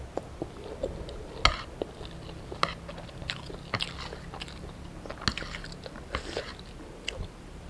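Close-miked eating of instant noodles: chewing, with scattered sharp mouth clicks and smacks, the loudest about one and a half seconds in.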